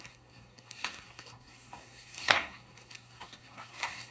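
Handling noise at a desk: a few small knocks and rustles as a picture book and things around it are moved, the loudest about two and a half seconds in, over a faint steady electrical hum.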